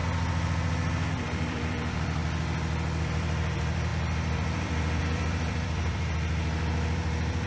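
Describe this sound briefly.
Boat travel lift's engine running steadily as the hoist drives along with a sailboat in its slings.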